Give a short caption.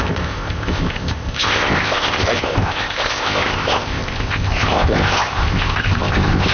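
Wind buffeting the microphone over water sloshing and rushing around a canoe as it is paddled through current.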